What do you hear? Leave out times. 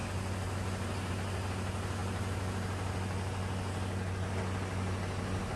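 Tata Signa BS6 tipper truck's diesel engine idling steadily.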